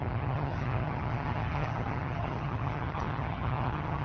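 Continuous rumble and hiss of motorway traffic, steady throughout with no single passing vehicle standing out.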